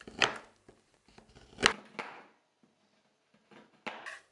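Chef's knife chopping a block of dark chocolate on a wooden cutting board: a few separate sharp knocks of the blade hitting the board, the loudest about one and a half seconds in.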